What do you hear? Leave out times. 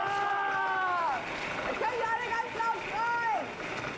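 A hand blender with a chopper attachment running steadily, its motor chopping dried apricots, prunes and cranberries. Children's high voices call out over it several times.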